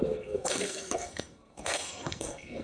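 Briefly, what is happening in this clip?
Badminton rackets striking a shuttlecock in a doubles rally: about four sharp cracks.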